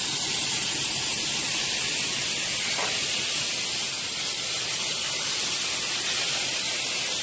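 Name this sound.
hiss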